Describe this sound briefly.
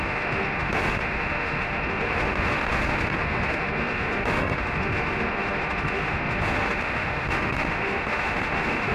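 Distant AM medium-wave broadcast on 954 kHz received through a software-defined radio, heard as a steady hiss of noise and crackling static, narrow and muffled by the AM filter.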